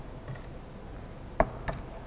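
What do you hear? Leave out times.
Steel spatula scraping and tapping against the brass cup of a Casagrande liquid limit device as moist soil paste is spread into it: light metallic clicks at irregular intervals, each with a short ring.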